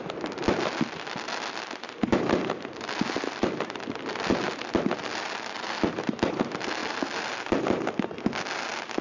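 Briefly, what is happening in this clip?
Aerial fireworks bursting overhead: a dense, unbroken run of sharp bangs and crackles in quick succession.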